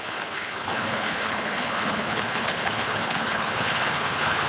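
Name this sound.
rain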